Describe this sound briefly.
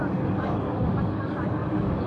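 Outdoor city park ambience.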